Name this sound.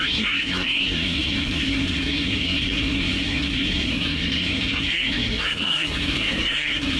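engine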